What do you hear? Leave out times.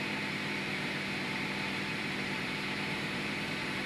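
Metal lathe running steadily while a taper is turned, the compound slide fed by hand; a steady hum with a higher whine over it.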